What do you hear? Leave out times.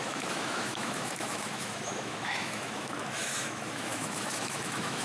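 A knife cutting and scraping through charred, grilled sea cucumber on a driftwood log: scattered small scrapes and clicks over steady surf noise.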